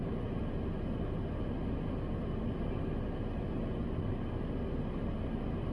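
Steady low rumble inside a car's cabin, the car's engine running while it sits parked.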